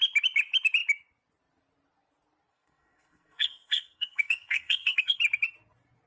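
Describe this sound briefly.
Orange-spotted bulbul (cucak wilis) singing.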